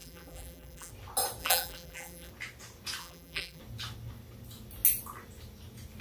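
Chopsticks and a metal spoon clicking against bowls and a metal serving tray during a meal, in small scattered clinks. Two louder clinks come about a second in, and another just before five seconds in.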